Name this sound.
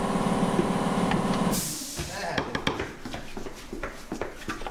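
machine hum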